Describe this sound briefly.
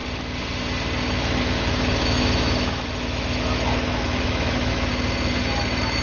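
Front-loading washing machine spinning, a steady mechanical whirr with a fast, even low pulsing.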